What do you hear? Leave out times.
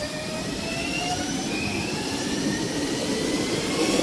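Electric multiple unit moving through a station.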